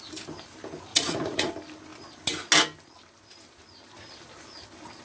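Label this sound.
spatula on wok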